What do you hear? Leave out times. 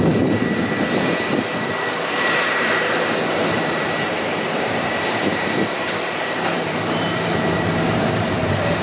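Boeing 757 jet engines running at taxi power: a steady high whine over a broad rush of jet noise.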